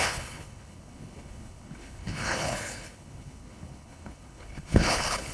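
Cotton thread drawn through 11-count cross-stitch fabric three times, about two and a half seconds apart. Each pull is a short rasping swish, and the first and last begin with a sharp tick.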